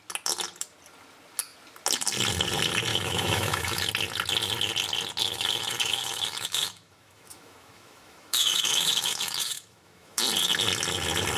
Volmerange-les-Mines, France - The whoopee pipe
In an underground mine, very far from everything, a whoopee pipe. Water is entering into the pipe and sometimes, air is getting out. This makes liquid farts. The bip you can ear is because we have to control air, this is mandatory because these places are dangerous.
26 May 2015